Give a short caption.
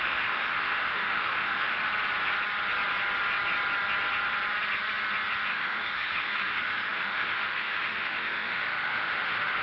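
DJI F550 hexacopter's six electric motors and propellers running in flight, a loud, steady whine of several close pitches heard from the camera on board.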